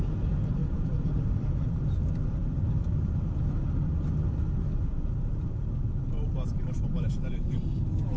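Car driving at motorway speed, heard from inside the cabin: a loud, steady low rumble of tyre and engine noise. People are talking over it in the last few seconds.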